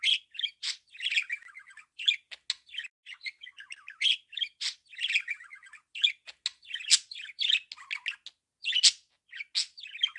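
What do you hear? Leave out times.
Budgerigar warbling.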